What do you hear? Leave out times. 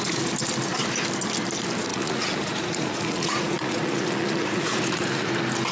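A pit bull puppy swimming in with a stick and clambering out onto a pebbly, rocky beach: water sloshing and dripping, with scattered sharp clicks of stones and stick knocking on rock. A steady low hum runs underneath.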